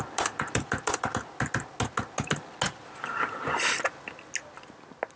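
Fast typing on a computer keyboard: a quick run of about twenty key clicks over roughly three seconds, then a few faint, scattered clicks.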